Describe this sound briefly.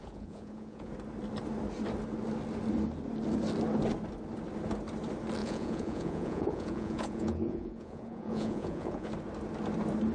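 A 4x4's engine running at low speed, heard from inside the cab as a steady hum, with scattered knocks and rattles throughout.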